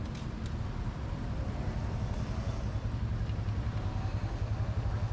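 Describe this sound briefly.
City road traffic: a steady rumble of passing vehicles.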